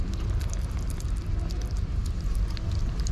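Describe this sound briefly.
Kittens eating wet cat food close up: many small chewing and smacking clicks.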